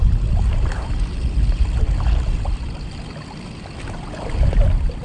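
Choppy water lapping and sloshing close to the microphone, with wind rumbling on it. The sound eases off about halfway through and builds again near the end.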